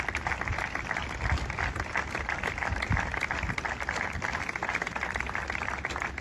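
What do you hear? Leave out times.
Steady applause: many hands clapping together, kept up without a break.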